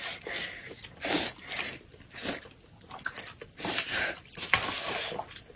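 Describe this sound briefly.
Two people slurping and chewing noodles, with noisy breaths between mouthfuls.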